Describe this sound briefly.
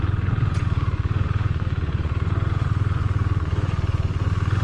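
KTM 390 Duke's single-cylinder engine running at low, steady revs.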